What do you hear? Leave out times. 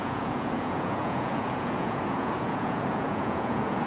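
Road traffic: cars driving past on a wet road, a steady tyre noise that swells and fades as vehicles go by.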